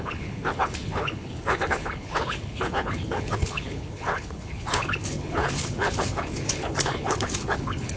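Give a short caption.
An Emperor quail giving rapid short calls as it scuffles with a hand, with dry leaf litter crackling underneath.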